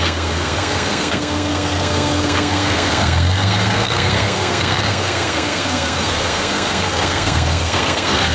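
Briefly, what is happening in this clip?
Mack NR truck's diesel engine running under the load of its PTO winches, revving up and down repeatedly as a log is hoisted onto the truck.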